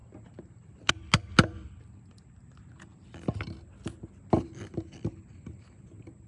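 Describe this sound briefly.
Diagonal cutting pliers digging and prying at a piece of metal embedded in a persimmon slab: irregular sharp clicks, scrapes and knocks of the steel jaws against wood and metal, a handful of them much louder.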